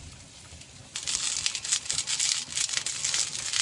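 Clay pot of rice noodles in broth boiling hard on the stove, its chili-oil-topped surface sizzling and crackling with dense fine pops. The crackle starts abruptly about a second in, after a quieter low hum.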